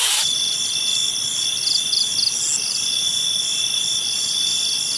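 A snake's hiss cuts off about half a second in, leaving a steady night ambience of crickets chirping, with a few short pulsed trills about two seconds in.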